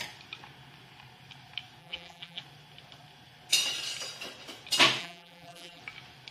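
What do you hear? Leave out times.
Kitchen clatter: several sharp knocks and clinks of pans and utensils.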